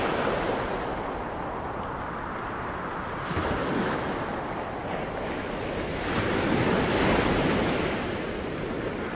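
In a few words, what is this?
ocean waves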